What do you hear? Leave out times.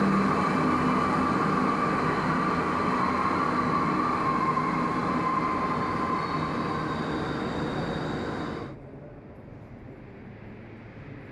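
Alstom NS-16 rubber-tyred metro train running.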